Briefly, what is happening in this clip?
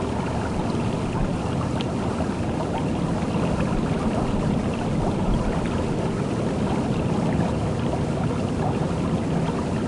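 River water flowing and trickling, a steady even rush.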